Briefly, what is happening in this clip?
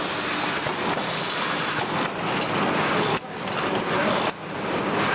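Automatic cartoning machine running as it packs LED tube lights into cartons.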